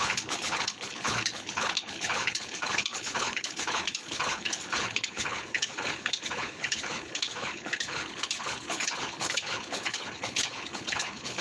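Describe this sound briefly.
Pakistani-built 26 hp stationary diesel engine running steadily under belt drive, with a fast, even metallic clatter from the engine and its turning line shaft and pulleys.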